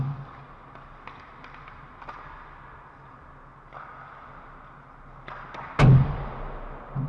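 Ice hockey play at close range: several sharp knocks and thuds of puck and sticks, the loudest about five and a half seconds in and echoing through the rink, over a steady hiss of skates on the ice.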